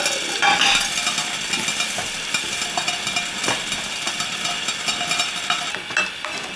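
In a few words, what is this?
spatula stirring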